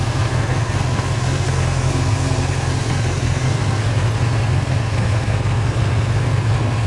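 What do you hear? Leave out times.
Engine of a vehicle driving along a dirt track, running steadily with a low drone.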